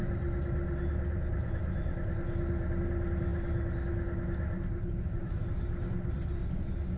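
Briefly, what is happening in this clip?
A 44-tonne articulated truck driving on an icy road.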